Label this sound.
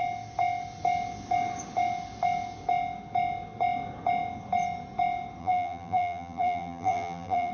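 level crossing bell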